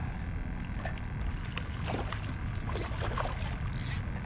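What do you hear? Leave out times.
Steady wind noise on the microphone, with a hooked redfish splashing at the surface beside the kayak several times.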